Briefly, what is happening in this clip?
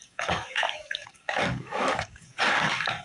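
Metal spoon stirring chicken pieces through a wet yogurt-and-spice marinade in a plastic bowl: irregular wet squelches and scrapes, with a few sharp knocks of the spoon against the bowl.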